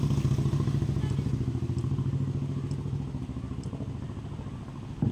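A steady low engine drone with a fast pulse, fading a little toward the end, and a single thump about four and a half seconds in.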